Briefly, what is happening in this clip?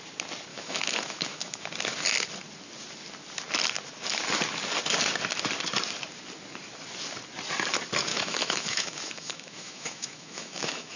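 Plastic packaging crinkling and rustling as small wrapped items are handled, in irregular bursts with scattered sharp clicks and taps.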